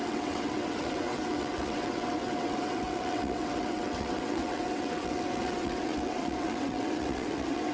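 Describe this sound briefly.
Electric blower of an inflatable bounce house switching on.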